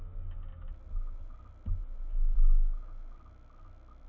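An Amiga 500 with its hard drive controller being switched off by hand. A low rumble and knocks run under a faint steady whine, with a thump and a sharp click just before two seconds in.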